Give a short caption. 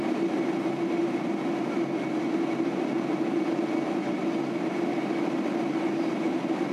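Steady in-flight cabin noise of a Boeing 767-300 airliner during descent: engine and airflow noise with a constant low hum and a faint high whine.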